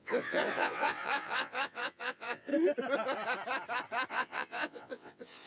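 A man laughing, a rapid run of short bursts for about five seconds. Near the end, chicken pieces frying in a pan on a red-hot wood-burning stove start to sizzle with a steady hiss.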